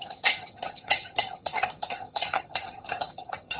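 A metal fork stirring powdered spice rub in a small ceramic bowl: irregular clinks and light scrapes against the bowl, about three a second.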